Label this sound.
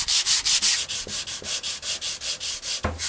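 sandpaper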